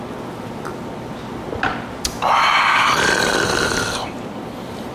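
A man's loud, breathy exhale (a satisfied "kya") after knocking back a shot of soju, lasting nearly two seconds and fading out, preceded by two light clicks.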